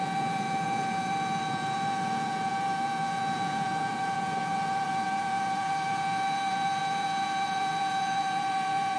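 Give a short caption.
Helicopter turbine engines and rotor heard from on board during takeoff: a steady whine of several high tones over a low rotor rumble.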